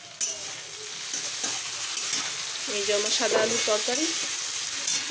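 Diced potatoes sizzling in hot oil in a wok while a spatula stirs them.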